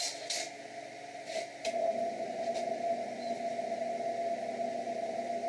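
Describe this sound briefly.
Benchtop drill press motor running with a steady hum.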